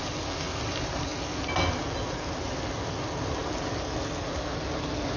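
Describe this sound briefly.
Minced beef and diced potato curry puff filling sizzling in a non-stick frying pan.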